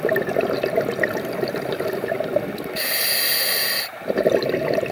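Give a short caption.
Scuba diver breathing through a regulator underwater.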